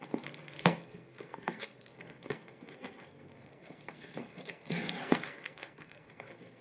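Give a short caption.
Black plastic packing tape being picked at and peeled off a cardboard shipping box: crinkling and tearing with scattered sharp crackles.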